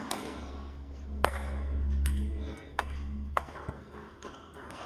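Table tennis rally: the celluloid-type ball clicking sharply off the bats and table about every half second to a second and a half, with a faint echo. The rally ends about three and a half seconds in.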